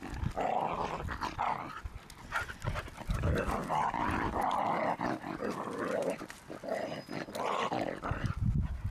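Two dogs play-growling as they wrestle and chase each other, in irregular bursts.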